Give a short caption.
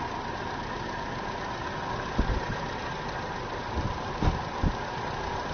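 Mitsubishi Adventure's gasoline engine idling steadily with the air conditioning on while it warms up, with a slight shake at idle that the mechanic judges normal.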